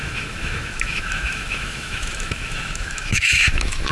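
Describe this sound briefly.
YT Capra full-suspension mountain bike rolling over rough grass, tyres rumbling.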